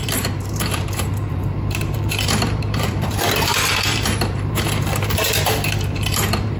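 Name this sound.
coins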